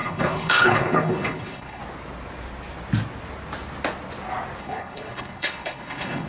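A metal spoon clanks against an aluminium cooking pot about half a second in, with a short ringing tail. Later come a few sharp taps of an egg knocked against the rim of an enamel bowl to crack it.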